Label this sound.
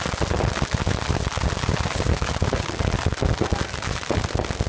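fireworks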